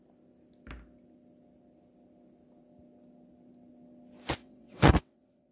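Two short, loud rustling swishes about half a second apart, the second the louder, after a soft knock about a second in, over a faint steady hum.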